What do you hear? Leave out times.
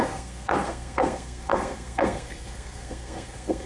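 Carving gouge stroked along a leather strop charged with fine abrasive, polishing the edge to razor sharpness.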